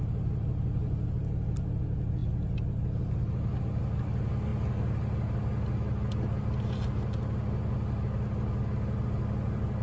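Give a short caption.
Vehicle engine idling steadily with a low, even drone.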